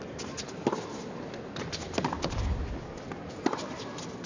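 Tennis ball struck back and forth by rackets in a baseline rally, about three sharp hits roughly a second and a half apart, with lighter clicks of shoes on the hard court between them.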